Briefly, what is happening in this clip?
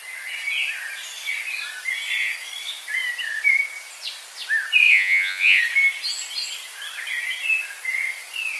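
Small birds chirping and twittering in busy, overlapping bursts that come and go, over a faint steady hiss.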